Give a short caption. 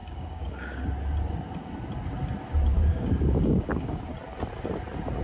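Wind rushing through the open cabin of a moving Chevrolet Camaro SS convertible with its top down, buffeting the microphone over the car's road and engine noise.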